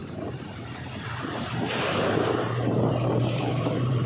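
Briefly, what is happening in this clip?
Road traffic: a steady engine hum with tyre and road noise.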